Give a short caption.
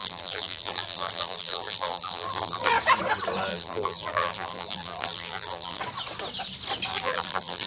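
A flock of chickens clucking, over a steady high chorus of many chicks peeping.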